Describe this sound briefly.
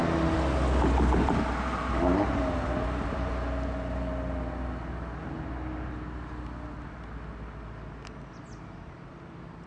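Audi RS3 Sportback 8V's turbocharged 2.5-litre five-cylinder accelerating hard away through the gears, its pitch climbing and dropping at each upshift, over several passes. The exhaust is a loud aftermarket sport system.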